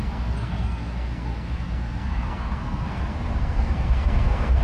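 Car driving along a road: a steady low road and engine rumble that grows louder near the end.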